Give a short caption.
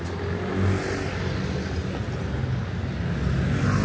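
Two motor vehicles passing close by.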